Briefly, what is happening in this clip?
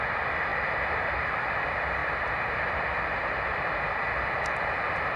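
Avro Vulcan's Rolls-Royce Olympus turbojet engines running on a ground engine test.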